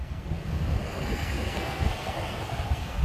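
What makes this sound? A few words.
ocean waves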